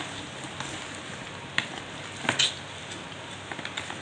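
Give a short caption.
Hand mixing of chopped raw mango pieces coated in chili powder, mustard powder and oil in a plastic tub, with a plastic-covered hand: a steady wet squishing and crackling with scattered sharp clicks.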